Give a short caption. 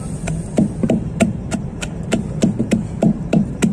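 Long wooden pestle pounding green chillies, garlic and ginger in a wooden mortar.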